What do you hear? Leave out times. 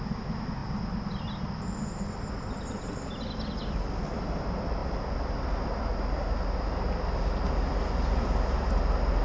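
BR Britannia-class Pacific steam locomotive 70013 Oliver Cromwell approaching at speed with its train.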